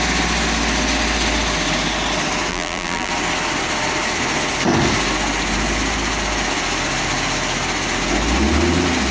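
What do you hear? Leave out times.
Wheel loader's diesel engine running.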